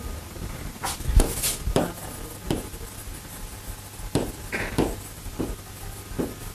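Pen writing on an interactive display screen: faint short taps and strokes as words are written, with the loudest stroke and a brief scratchy hiss about one and a half seconds in.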